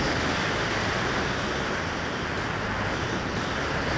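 Steady rushing wind noise on the onboard camera of a radio-control model jet in flight, with no engine note heard: the model is gliding dead-stick, its fuel run out.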